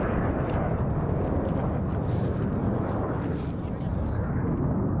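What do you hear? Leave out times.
Fighter jet, a Hellenic Air Force F-4 Phantom, making a low-level pass through a valley.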